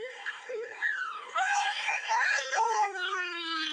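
A siren giving a fast rising-and-falling yelp about twice a second, then winding down in one long falling tone. Loud raised voices sound over the middle of it.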